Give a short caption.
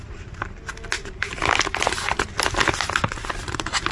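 Paper bubble mailer being sealed by hand: the flap folded over and pressed and rubbed down.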